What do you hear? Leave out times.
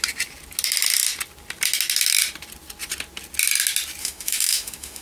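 Ratchet of a band-type piston ring compressor being turned with its key, in about six short bursts of rapid clicking, as the band is tightened around the piston rings.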